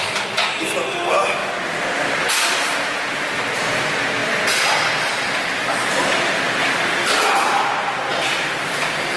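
Indistinct voices in a large, echoing room, with a few short, sharp noises scattered through.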